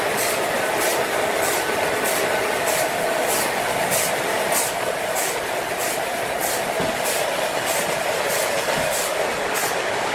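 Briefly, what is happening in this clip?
Large horizontal band saw cutting through a giant log, a steady cutting noise with a regular high hissing pulse.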